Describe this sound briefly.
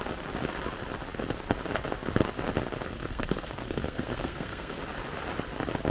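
Steady rain falling, with many close raindrops tapping irregularly over an even hiss.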